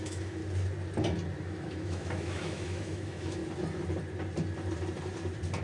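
Passenger elevator car travelling downward between floors: a steady low running hum, with several short clicks and knocks along the way.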